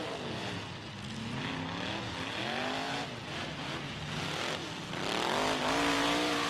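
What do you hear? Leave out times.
Engines of several full-size demolition derby cars revving at once, their pitches rising and falling as they drive at and ram each other.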